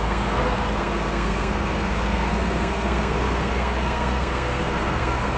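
Engine of heavy construction machinery running steadily while a box of stones is hoisted on a cable, with a low hum and a faint steady whine.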